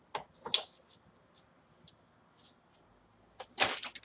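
Plastic zip-top bag crinkling in gloved hands: two short rustles about half a second apart near the start, then a louder flurry of rustles near the end.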